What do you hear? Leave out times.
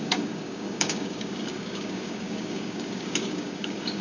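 Butter and olive oil sizzling steadily in a hot skillet as minced garlic is spooned in.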